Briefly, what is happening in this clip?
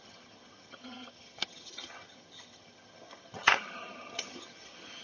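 Light handling sounds of a soldering iron and a small circuit board being moved into place: a few scattered taps and clicks.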